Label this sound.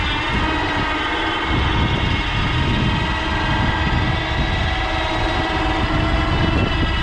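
winch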